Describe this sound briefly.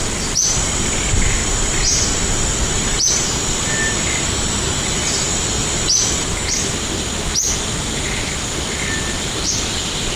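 Forest ambience: a steady, high insect drone.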